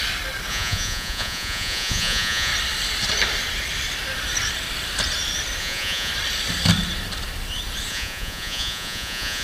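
Radio-controlled racing cars running on an off-road track: faint high motor whines that rise and fall as the cars accelerate and pass, over a steady hiss. A single thud about seven seconds in, as a car comes off a jump.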